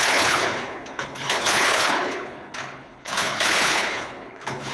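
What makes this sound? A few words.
impact wrench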